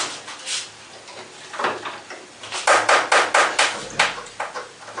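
Steel bar clamps being set and tightened along a wooden strip. A few scattered clicks come first, then about three seconds in there is a quick run of about six sharp metal clacks.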